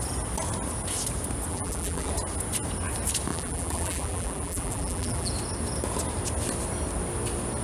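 Tennis ball struck by rackets in a doubles rally: a loud serve hit close by about half a second in, fainter returns from the far court, and another close forehand hit about four seconds in, several sharp pops in all.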